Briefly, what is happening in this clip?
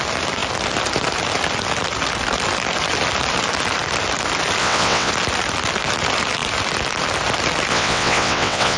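Steady rain falling on a tent, heard from inside, with many separate drops tapping on the fabric.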